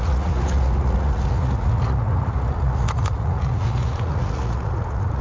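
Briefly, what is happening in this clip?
Outdoor background noise with a steady low rumble and a few faint clicks.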